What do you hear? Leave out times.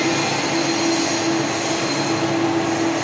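TOS WHN 13.8 CNC horizontal boring mill running: a steady mechanical hum with one strong, even tone over a wash of machine noise.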